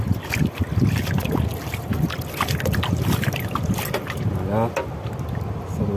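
Water splashed by hand over a metal sluice box into a plastic gold pan, in irregular splashes, drips and trickles, as the sluice's gold-bearing concentrate is rinsed into the pan. A short voice sound comes near the end.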